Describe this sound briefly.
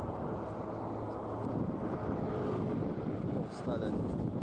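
Highway traffic passing close by.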